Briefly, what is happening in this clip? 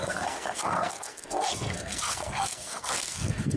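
Three dogs play-fighting in snow, with irregular growls and snarling bursts as they mouth and wrestle.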